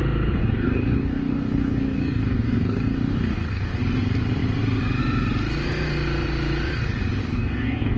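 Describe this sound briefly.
Honda CRF250 Rally's single-cylinder engine running under way on a dirt trail.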